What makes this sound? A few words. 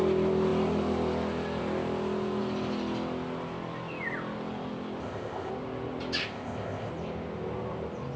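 engine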